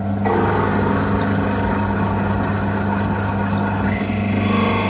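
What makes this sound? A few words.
wood lathe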